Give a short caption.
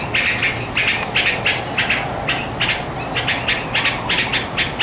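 Young red-vented bulbul calling.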